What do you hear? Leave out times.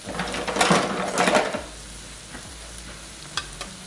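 A spatula scraping and scooping scrambled eggs across a hot skillet in several short bursts, over a steady low sizzle of food still frying in the pan.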